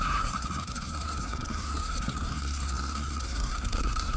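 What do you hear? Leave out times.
Racing go-kart engine heard onboard at speed, a high steady note that swells and eases several times as the kart accelerates along straights and backs off for corners, over a deep rumble on the microphone.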